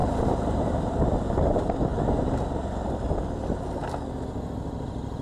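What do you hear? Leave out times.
Motorcycle engine running under way, heard from on board with heavy wind rush over the microphone.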